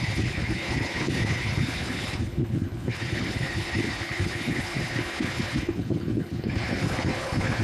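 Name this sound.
headlight leveling motor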